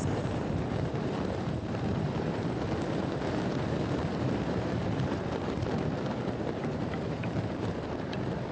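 Wind buffeting the microphone over the steady drone of a Bajaj Pulsar NS160's single-cylinder engine while the motorcycle is ridden along a road.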